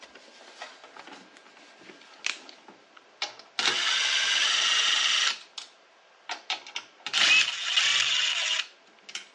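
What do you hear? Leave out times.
Cordless impact driver backing out the Phillips screws from a network video recorder's sheet-metal cover.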